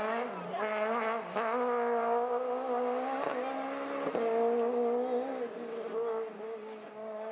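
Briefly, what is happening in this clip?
Rally car's engine heard from the hillside, revving up and dropping back again and again as it changes gear and brakes for corners along the stage.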